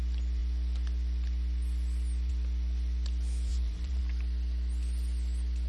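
Steady low electrical mains hum with a few higher overtones, unchanging throughout, with a few faint scattered ticks.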